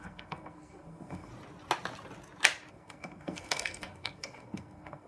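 Plastic clicks and knocks as a mesh strainer basket is fitted and handled at the fill opening of a plastic sprayer tank. A sharp knock about two seconds in is the loudest, followed by a quick cluster of clicks.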